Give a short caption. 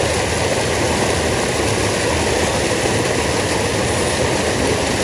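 Fast river water churning through a small cascade: a steady, even rush of whitewater.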